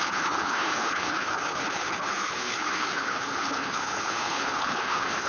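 String trimmer (weed eater) running steadily, with cars passing on the road, their tyre hiss swelling a few times.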